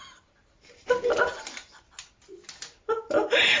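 Laughter in short bursts: a couple of soft laughs about a second in, then a louder, breathy laugh near the end.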